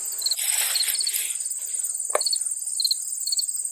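A faint, steady, high trill of insects in the grass, with short chirps repeating over it. A brief rustle comes about a second in, and a single sharp click a little past two seconds.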